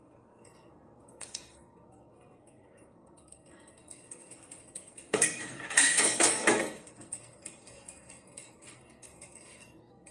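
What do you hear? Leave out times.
A metal utensil clinking against a stainless steel cooking pot.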